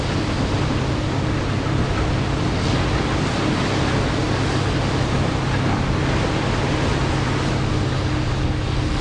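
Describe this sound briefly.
A steady mechanical hum under a rushing, wind-like noise, unchanging throughout.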